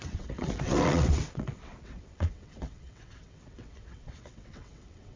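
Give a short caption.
Packaging being handled.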